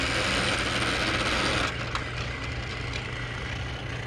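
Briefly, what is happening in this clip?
Battery-powered Trackmaster toy railway.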